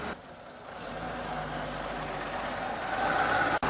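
Heavy truck traffic: truck engines running steadily with road noise. The sound dips briefly just under a second in.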